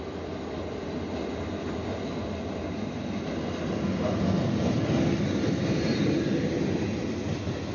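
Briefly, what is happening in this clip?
Freight train hauled by two ČD electric locomotives (classes 363 and 163) rolling past with open wagons and towed Škoda metro cars, wheels clattering over the rail joints.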